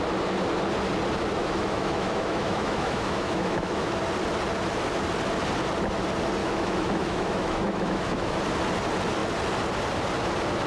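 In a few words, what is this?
bicycle ride wind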